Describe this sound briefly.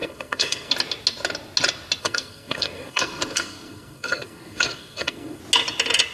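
Lug nuts being hand-threaded onto the wheel studs.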